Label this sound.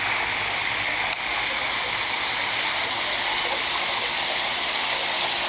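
pool waterfall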